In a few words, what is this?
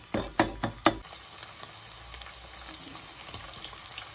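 stirring pot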